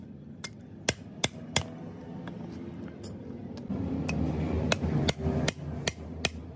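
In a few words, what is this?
hammer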